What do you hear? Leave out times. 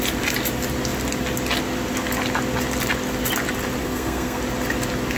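Small crinkles and soft squishing as a softened block of cream cheese is worked out of its foil wrapper by hand into a glass bowl of shredded chicken. Scattered faint clicks sit over a steady low hum.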